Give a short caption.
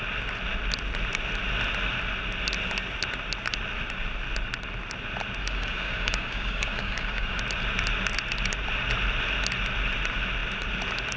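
Dirt bike riding along a rough dirt track, its engine running steadily under a constant rush of wind on the rider's camera microphone, with many small clicks and crackles throughout.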